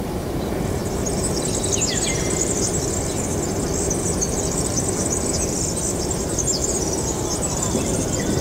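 Outdoor ambience: a steady low rumble under dense, high chirping of insects and birds. The chirping sets in about half a second in and thins out near the end.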